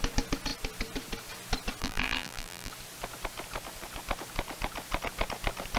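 Tin flour sifter being worked, a fast, even ticking of about seven ticks a second, with a louder clatter about two seconds in.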